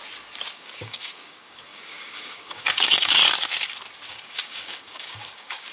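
A deck of Memento Mori playing cards being handled: a loud, dense rustle of cards riffling for under a second, starting with a sharp snap about two and a half seconds in, among scattered light clicks of the cards being cut and squared.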